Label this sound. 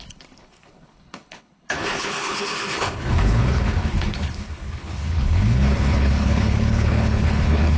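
boat engine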